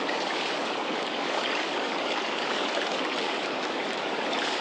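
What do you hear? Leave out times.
Steady rush of a fast-flowing salmon river.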